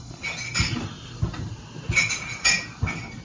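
A pencil drawing freehand on paper: a few short scratching strokes and light taps at irregular intervals as small arcs are sketched.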